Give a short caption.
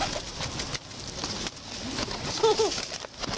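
Feral pigeons cooing and flapping their wings close by.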